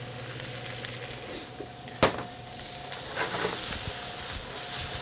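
Vegetables sizzling in hot oil in a frying pan on a gas range, the sizzle growing a little louder near the end. One sharp knock, about two seconds in, stands out above it.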